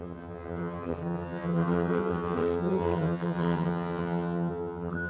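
2018 Jeep Renegade Trailhawk's 2.4-litre Tigershark MultiAir four-cylinder accelerating hard from a standstill. The engine note climbs, drops at an automatic upshift about three seconds in, then rises again.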